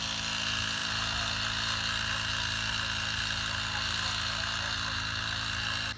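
Small petrol engine of a backpack mist-blower sprayer running steadily at even speed while it blows pesticide mist over a wheat crop.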